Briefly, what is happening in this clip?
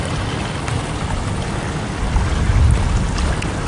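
Shallow water trickling and bubbling among stones.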